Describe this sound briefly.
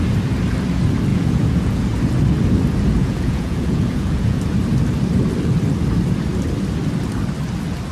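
Steady rain with rolling thunder.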